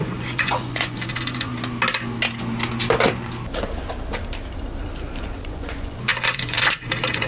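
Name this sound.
milling machine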